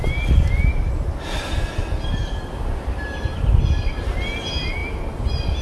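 Small birds chirping in short rising notes over a steady low rumble, with a person's heavy breath about a second in while straining at a boulder.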